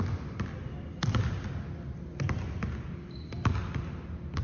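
Basketball bouncing on a hardwood gym floor, about one thud a second, each echoing in the large hall.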